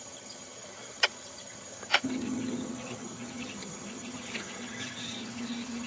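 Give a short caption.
A faint steady background with a few soft clicks and faint short chirps.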